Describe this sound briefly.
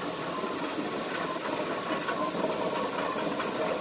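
Climax No. 9 geared steam locomotive rolling slowly past, its wheels squealing on the rails in a steady high squeal that slowly rises in pitch, over a hiss of steam.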